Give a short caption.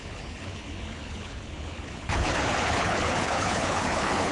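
Shallow stream trickling and rushing over rocks, with a low rumble underneath.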